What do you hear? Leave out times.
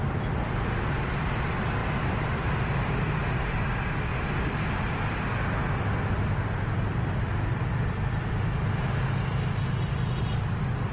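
Motorbike riding through traffic: a steady low engine hum under heavy wind and road noise on the bike-mounted action camera.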